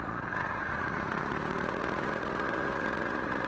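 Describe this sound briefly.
Honda CRF250Rally's single-cylinder four-stroke engine running steadily while riding along.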